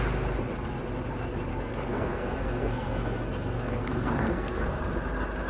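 Off-road truck's engine running steadily as it drives over gravel, heard from the open passenger bed with wind noise across the microphone.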